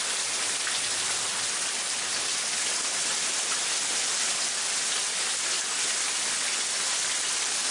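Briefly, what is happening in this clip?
Steady rain falling on a street and lawn: an even hiss of many small drops.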